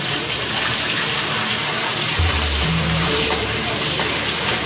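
Sliced onions sizzling steadily in hot oil in a steel kadhai, stirred with a metal spatula that now and then clicks against the pan.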